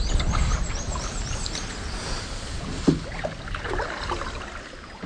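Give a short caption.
Wind rumbling on the microphone as a canoe glides in.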